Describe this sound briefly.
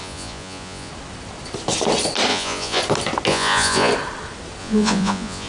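A kitten scrabbling and pouncing after a feather wand toy on a wooden floor: scattered light clicks and knocks of paws, claws and the toy on the boards.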